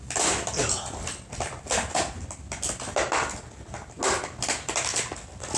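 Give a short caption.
Plastic packaging of a trimmer tune-up kit crinkling and rustling in irregular bursts as it is opened by hand.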